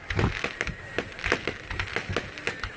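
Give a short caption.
Aerial fireworks shells bursting in quick succession, a dense run of sharp bangs and crackles, with a crowd of spectators talking and calling out underneath.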